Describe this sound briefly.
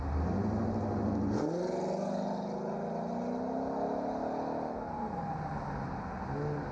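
A C4 Chevrolet Corvette's V8 engine driving away under hard acceleration. After a low steady rumble.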